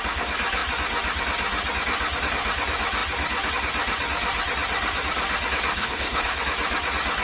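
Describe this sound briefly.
Volkswagen Crafter's freshly fitted 2.0 turbo-diesel engine starting up and running.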